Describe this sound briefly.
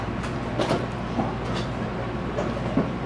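Kettle corn being chewed, with scattered crisp crunches, and the plastic snack bag crinkling as a hand reaches in, over a steady low hum.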